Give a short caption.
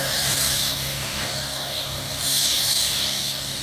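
Steam locomotive moving off.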